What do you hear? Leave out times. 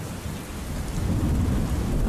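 Steady rain with rolling thunder.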